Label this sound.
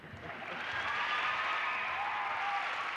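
applause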